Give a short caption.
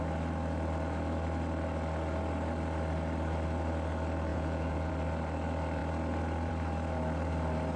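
Boat engine running steadily under way, a constant low drone with a steady higher hum over it and no change in speed.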